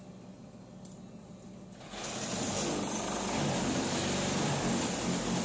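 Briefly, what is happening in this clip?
Concrete block-making machine running.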